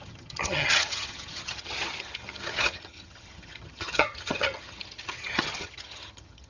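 Handling noises from a cardboard whisky box being opened and the bottle slid out, with a few scrapes and knocks, then a stick of wood pushed into a wood stove.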